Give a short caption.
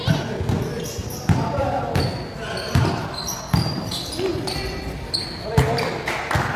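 Basketballs bouncing and being dribbled on a concrete court during a pickup game: many short thuds throughout, with players shouting to each other, in a large open hall.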